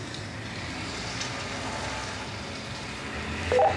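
Steady background hiss with a low hum between transmissions on a Motorola XPR 4550 DMR mobile radio. Just before the end, a short, loud pitched burst from the radio's speaker marks the start of the next incoming transmission.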